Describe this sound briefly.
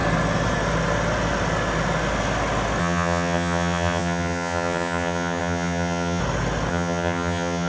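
Diesel engine of a John Deere CRDI tractor running steadily as the tractor drives along.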